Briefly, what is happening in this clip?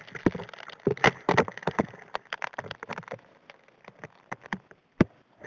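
Gravel and rocks up to about 1½ inches being sucked into the steel nozzle of a hand dredge, heard underwater: a dense, irregular clatter of rock striking steel over rushing water.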